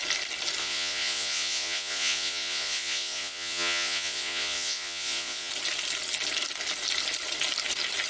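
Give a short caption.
Chicken pieces frying in hot oil: a dense, steady crackling sizzle.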